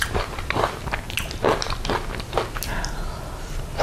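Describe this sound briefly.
A person chewing a mouthful of frozen ice cream bar filled with crushed Heath toffee and chocolate: faint, irregular crunching clicks.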